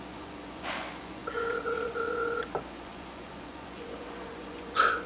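Ringing tone of an outgoing phone call heard over a speakerphone: one steady ring, about a second long, starting about one and a half seconds in, with soft breaths or rustles around it.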